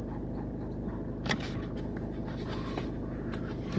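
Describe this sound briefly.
Hands handling wiring connectors and plastic trim under a car's dashboard.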